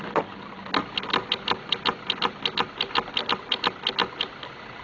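Small hand-operated switch clicking in quick succession, about five light clicks a second for some four seconds, each press stepping a seven-segment LED counter on through its digits.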